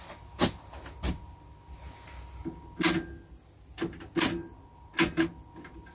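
Push-button channel selector of a Philips KT3 colour TV being pressed, giving about five sharp mechanical clicks spread over several seconds. A faint steady tone plays underneath from the set's speaker and fades out near the end, while a low buzz comes and goes in the second half.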